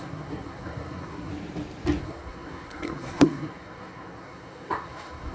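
Cardboard phone box being handled and opened: a soft rustle as the lid is worked off, then a few sharp knocks as the box and lid are set down on a glass table top, the loudest about three seconds in.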